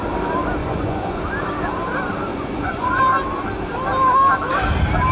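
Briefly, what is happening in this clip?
Birds calling.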